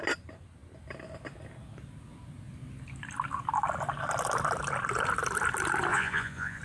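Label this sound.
pouring water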